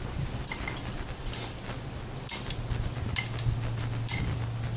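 Brass thurible's chains and body clinking as it is swung to incense the Gospel book: short, sharp metallic clicks about once a second. A faint low hum sits beneath them.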